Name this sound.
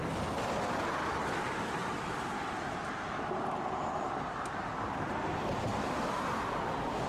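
road traffic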